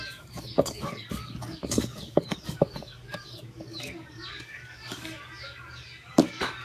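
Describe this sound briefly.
Small birds chirping over and over in quick short notes, with a few sharp knocks and clicks among them, over a steady low hum.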